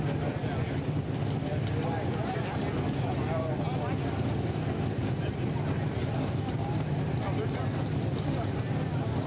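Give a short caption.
Drag-racing engine running steadily.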